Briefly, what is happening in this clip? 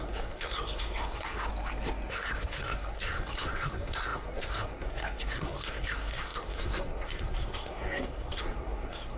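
A person biting and chewing slushy ice frozen in a plastic water bottle.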